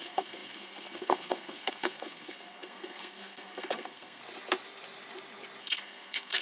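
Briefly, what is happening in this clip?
Irregular clicks, taps and rustling as shredded napa cabbage is scraped off a wooden cutting board into a bowl with a knife and pushed around in the bowl by hand. There is a faint steady hum underneath.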